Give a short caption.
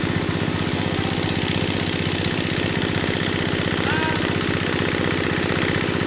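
An engine running steadily at idle, a constant low hum with a fast even pulse that does not change in speed.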